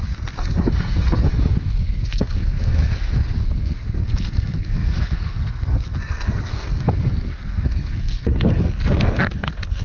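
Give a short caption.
Strong wind buffeting the microphone while a canoe is paddled through choppy water, with water splashing around the hull.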